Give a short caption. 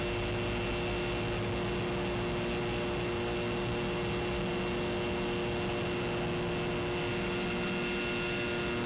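Cabin sound of a Fokker 70 jetliner's rear-mounted Rolls-Royce Tay turbofans at takeoff power during the takeoff roll and liftoff.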